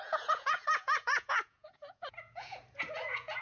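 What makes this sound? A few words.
laughter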